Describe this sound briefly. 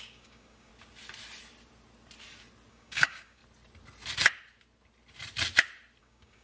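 Knife chopping red onion and bell pepper on a wooden cutting board: sharp knocks of the blade on the wood at irregular intervals, with softer cutting and rustling between them.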